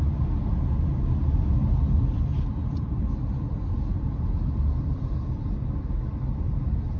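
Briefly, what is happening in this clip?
Car driving along a road.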